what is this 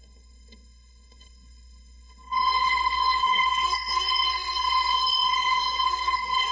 viola multisample 1 CEG 4 octaves no EQ
i am playing on a viola softly on C E and G across 4 octaves without applying EQ recorded with a dynamic microphone in my room with a computer using my hands to play the instrument
bow, strings, viola